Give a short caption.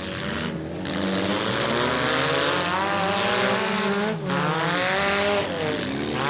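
Several demolition derby cars' engines revving hard at once, their pitch rising and falling again and again as they accelerate and slow.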